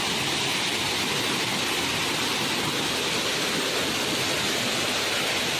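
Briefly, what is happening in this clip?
Steady rush of a rain-swollen waterfall and its cascading stream of muddy floodwater, an even, unbroken noise.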